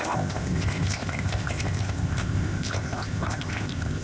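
Muddy water sloshing and splashing in a washbasin as a hand scrubs a small toy car in it, with many small irregular splashes.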